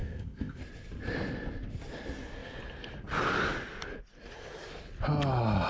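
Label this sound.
breathing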